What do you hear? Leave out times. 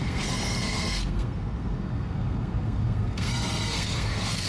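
Cordless drill whining as it drills into the metal window frame of a truck topper.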